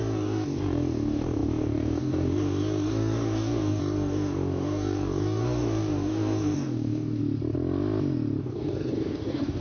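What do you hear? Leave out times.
Utility ATV engine running under way on a rough dirt trail.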